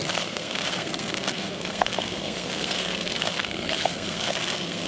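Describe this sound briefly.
Gas camping stove burner running steadily under a pot, with a metal spork scraping and clicking against the inside of the metal pot as food is stirred.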